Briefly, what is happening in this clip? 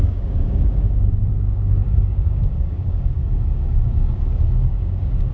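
Car engine and tyre noise heard from inside the cabin while driving, a steady low rumble.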